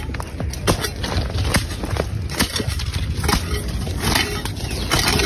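Flip-flops slapping with each step while walking down dirt steps: seven sharp slaps at an even walking pace, a little under a second apart.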